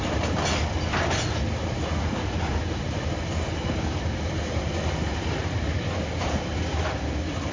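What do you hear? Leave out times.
Coal train's wagons rolling past at close range: a steady low rumble with the clickety-clack of wheels striking rail joints, in bunches.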